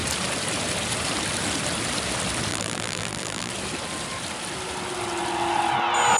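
A dense rushing noise played backwards, swelling slowly and then cutting off sharply near the end, with a faint steady tone joining it briefly.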